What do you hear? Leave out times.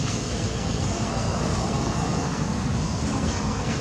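A steady low rumble with a faint hiss over it, unbroken and without distinct events.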